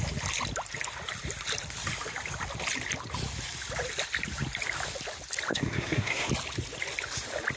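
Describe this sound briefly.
Kayak paddle strokes dipping and splashing in choppy open water, with water lapping at the hull. A few gusts of wind buffet the microphone.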